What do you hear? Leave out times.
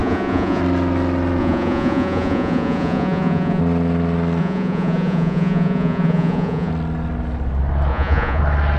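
Single-engine propeller aircraft's piston engine running at high power as it climbs out towing an advertising banner.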